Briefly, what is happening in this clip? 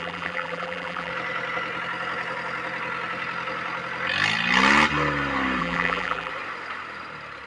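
Mahindra 585 tractor's diesel engine running.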